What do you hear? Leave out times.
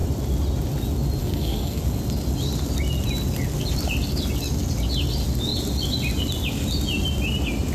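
Birds chirping in a few scattered bursts over a steady low outdoor rumble.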